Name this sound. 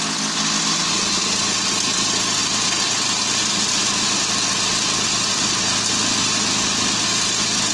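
grinding machine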